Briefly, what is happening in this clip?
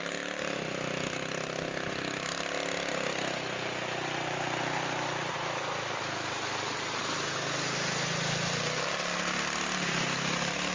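Off-road dune buggy engine revving and bogging as the buggy drives up a muddy creek bed, its pitch rising and falling.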